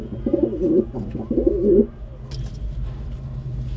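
Domestic pigeon cooing: two low, warbling coo phrases in the first two seconds, over a steady low background hum.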